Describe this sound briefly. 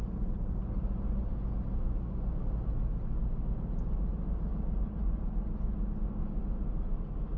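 A car driving steadily along a road: a low engine drone and tyre rumble.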